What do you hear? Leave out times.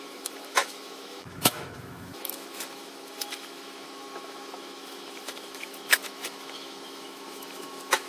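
A steady hum under scattered sharp clicks and knocks from handling gear.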